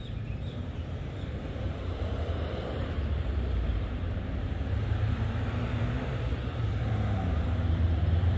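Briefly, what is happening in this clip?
Road vehicle noise.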